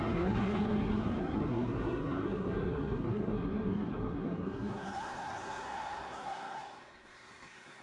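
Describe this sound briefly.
Diesel engines of two Versatile tractors driving past on gravel. First a Versatile 210 Nemesis runs by with a steady engine note.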